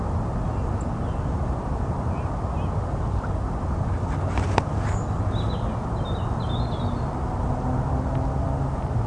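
Steady low outdoor rumble with a few short, faint bird calls scattered through it, a small run of calls a little after the middle, and a single sharp click about halfway through.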